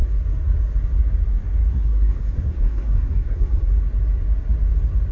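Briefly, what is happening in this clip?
Car engine and road rumble heard from inside the cabin while driving a narrow, rough lane.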